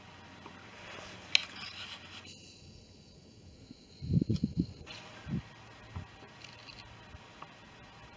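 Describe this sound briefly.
Mostly quiet.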